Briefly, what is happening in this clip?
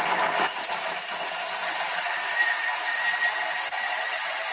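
Countertop kitchen robot's blender motor running at speed 5.5, blades chopping peeled orange and ice cubes for a smoothie.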